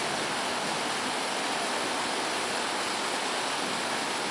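River floodwater rushing through the breach in a collapsed low road bridge, a steady, unbroken rush of churning white water pouring through the gap in the roadway.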